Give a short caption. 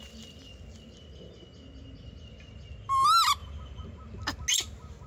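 Baby macaque calling in high-pitched squeals.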